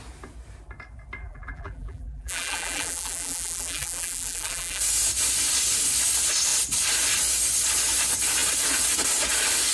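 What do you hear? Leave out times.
Air hissing out of a tractor's rear turf tyre through the open valve stem with its valve core removed, as the tyre is let down to zero pressure before filling with liquid ballast.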